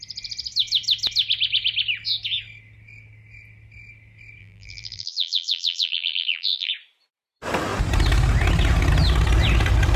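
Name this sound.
bird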